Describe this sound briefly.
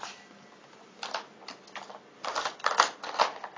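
Plastic pieces of a Dog Brick interactive puzzle toy clicking and knocking as a dog works them to get at the treats: irregular taps.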